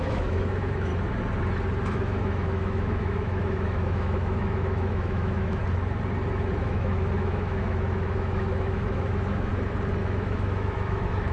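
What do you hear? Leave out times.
IMT tractor's diesel engine running at a steady speed as the tractor is driven along a rough track, heard from inside the cab.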